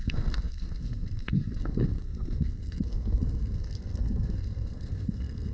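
Underwater sound through a camera's housing: a steady low rush of water with scattered short clicks and knocks.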